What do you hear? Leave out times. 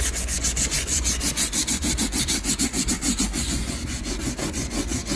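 Plastic hand brush scrubbing the hammered-finish outer wall of a caravan with water, in rapid back-and-forth strokes.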